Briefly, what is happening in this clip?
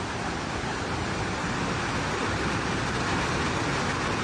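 A waterfall close up: a steady rush of water falling onto rocks, growing gradually louder.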